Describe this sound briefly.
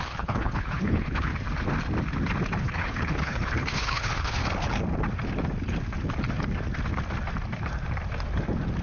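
Mountain bike running down a rough, rocky trail: tyres crunching over gravel and rock and the bike rattling with many small knocks, under steady wind rush on the microphone.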